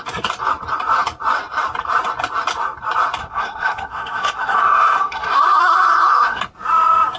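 Cricut Joy cutting machine running a test cut on Smart Vinyl without a mat. Its motors whine in short bursts and longer steady runs as the blade carriage and rollers move back and forth, with light clicks in between. The longest steady runs come about four to six seconds in.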